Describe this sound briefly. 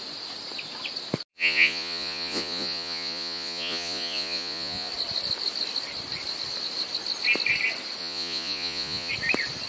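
Steady high-pitched insect chorus with a few short bird chirps.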